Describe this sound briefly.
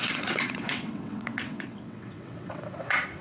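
Clear plastic snack packets crinkling in a run of short bursts as they are handled.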